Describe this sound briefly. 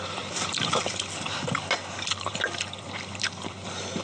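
Eating sounds: people biting into and chewing lettuce wraps of stir-fried pork.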